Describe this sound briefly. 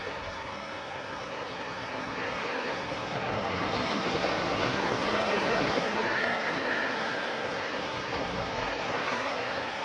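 Surf breaking on a beach.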